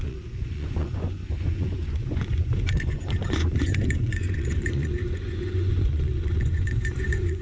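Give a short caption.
Mountain bike rolling fast down a dirt trail: steady wind buffeting on the handlebar camera's microphone, with tyre rumble and many quick rattling clicks as the bike jolts over bumps.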